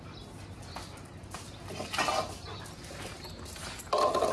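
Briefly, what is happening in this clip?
Stainless steel dog food bowls clanking as they are set down on a tiled floor.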